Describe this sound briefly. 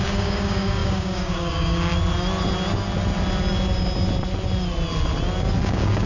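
DJI Phantom quadcopter's motors and propellers buzzing in flight, heard from on board the drone, the pitch wavering up and down as the motors change speed. Wind rumbles on the microphone underneath.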